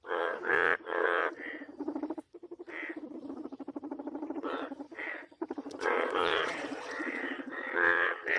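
Frogs calling in a chorus: bunches of loud pulsed croaks, with a steadier pulsed trill between them.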